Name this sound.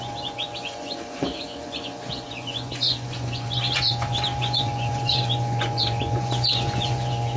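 chick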